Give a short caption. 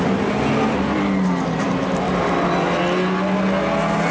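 Several Le Mans prototype race car engines running together on the grid, a dense low rumble.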